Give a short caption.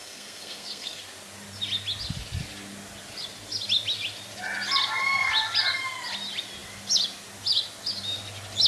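Outdoor birdsong: many small birds chirping in quick, short notes throughout.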